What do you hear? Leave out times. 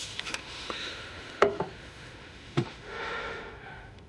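Glass clinking and knocking on a table.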